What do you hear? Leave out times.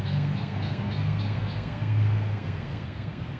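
A steady low engine-like hum.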